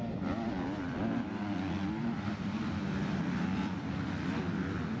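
A pack of motocross dirt bikes running hard together as they come over a rise and down a muddy slope. Several engines overlap, each pitch rising and falling as the riders work the throttle.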